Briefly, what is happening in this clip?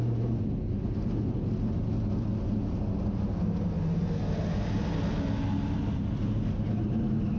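Small-block 358 dirt modified race engine running at low revs, heard from inside the car's cockpit.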